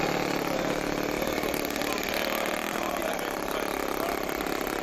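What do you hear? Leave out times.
ASP .70 four-stroke glow engine on a model Piper J3 Cub, running steadily at low throttle while taxiing.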